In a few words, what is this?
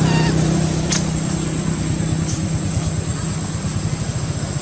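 engine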